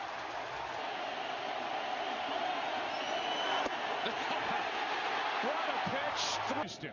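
Large ballpark crowd cheering, a dense steady roar of many voices, with one sharp pop about three and a half seconds in. The sound drops away suddenly near the end.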